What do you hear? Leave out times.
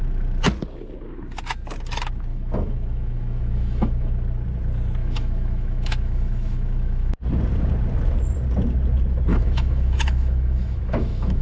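4x4 vehicle driving slowly over a rough dirt track, its engine running steadily, with clunks and rattles from the body and load.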